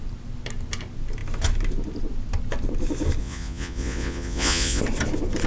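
Precision screwdriver turned by hand in the tiny screws of a graphics card's metal bracket: faint, irregular clicks and scratches, with a couple of short rasps near the middle.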